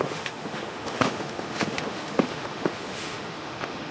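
Footsteps of a man walking at an unhurried pace, separate steps landing roughly every half second to second.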